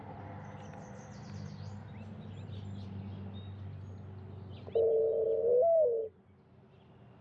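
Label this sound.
dove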